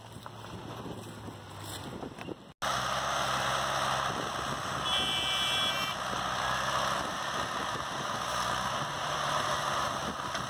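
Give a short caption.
Engine of a tractor-based sugarcane grab loader running as it loads cut cane, its pitch rising and falling as it works. It is heard under a loud, steady rushing noise.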